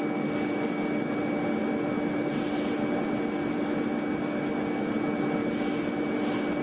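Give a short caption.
XCX-1600 CNC contour foam-cutting machine running while its wire cuts a wavy profile into a block of mattress foam: a steady mechanical hum with a strong low tone and a thin high whine above it. A few brief hissy swishes come and go.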